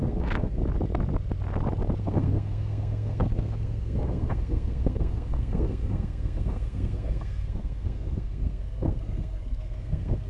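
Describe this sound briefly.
Wind buffeting the microphone on a moving Ducati motorcycle, over the steady low drone of its engine.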